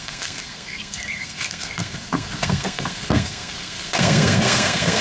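Footsteps and knocks on wooden dock planks, a sharp thump about three seconds in, then a splash as a person jumps into the river, with water churning for a second or so.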